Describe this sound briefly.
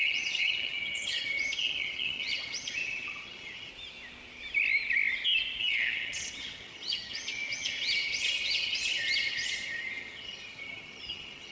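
Wild birds calling in quick bouts of short chirps and whistled notes, with a faint steady low hum underneath.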